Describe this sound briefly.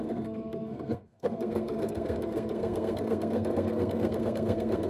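Singer Starlet 6680 domestic sewing machine stitching a straight seam through thick dimensional fleece. It makes two short runs.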